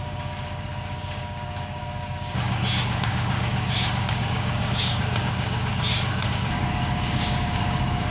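Milking machine running: a steady low hum of the vacuum system throughout, and from about two and a half seconds in, a short hiss repeating about once a second as the milker unit on the cow's teats pulsates.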